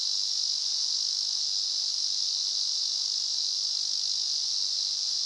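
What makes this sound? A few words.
insects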